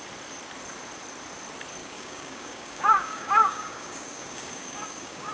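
Steady high-pitched drone of insects, with two short, loud, arched calls about two and a half seconds in, half a second apart, and a few fainter chirps after them.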